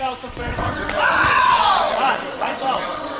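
A long shout that rises and falls in pitch, about a second in, over a few dull low thuds.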